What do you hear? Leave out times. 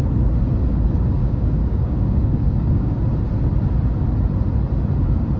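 Car driving along.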